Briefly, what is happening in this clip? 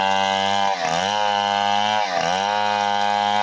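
Stihl 070 two-stroke chainsaw at high revs, ripping lengthwise through a coconut palm log.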